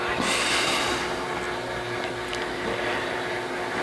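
A short breath-like rush of air early on, then low steady room noise with a few faint ticks.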